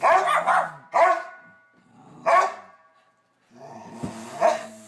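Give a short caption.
Two miniature schnauzers barking repeatedly, short barks coming in quick runs of several with brief pauses between.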